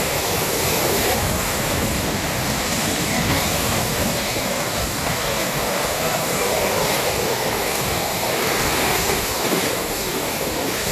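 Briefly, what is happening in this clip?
Sea surf breaking and washing up a sandy beach: a steady rushing noise with no pauses, with wind buffeting the microphone.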